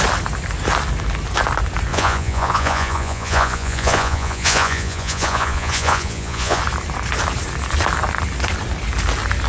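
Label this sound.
footsteps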